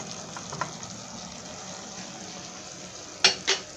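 Chicken and celery frying in a stainless steel pot, a steady sizzle with a few light clicks of stirring early on. Near the end come two sharp knocks about a third of a second apart.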